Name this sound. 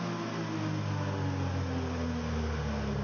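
diesel engine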